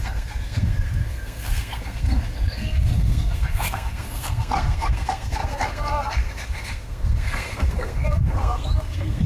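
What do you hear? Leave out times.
Open-air field ambience: wind gusting on the microphone.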